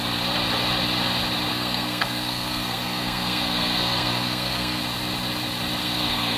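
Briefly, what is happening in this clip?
Steady hum and hiss of an old 1983 police dispatch tape recording in a pause between radio transmissions.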